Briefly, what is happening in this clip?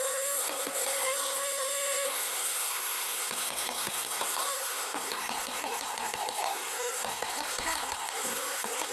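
Wood-carving chisel cutting into a wooden door panel.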